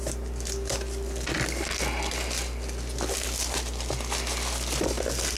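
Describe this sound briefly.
Plastic wrapping crinkling and tearing as a sealed trading card box is opened by hand, in irregular crackles and small clicks over a low steady hum.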